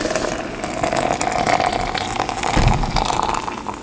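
Hot water poured from a glass electric kettle into a glass French press onto ground coffee: a continuous splashing pour.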